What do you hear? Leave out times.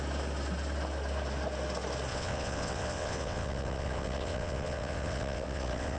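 Gehl 5635 SXT skid steer loader's diesel engine running steadily while the machine drives and turns, with a steady high whine over the engine note.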